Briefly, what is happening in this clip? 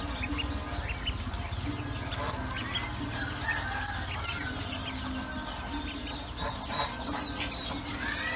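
A brood of Pekin and black ducklings peeping constantly in many short, high chirps as they swim in a basin of water.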